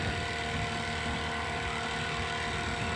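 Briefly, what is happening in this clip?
Electric sheep-shearing handpiece running with a steady whine as its cutter combs through a Merino fleece.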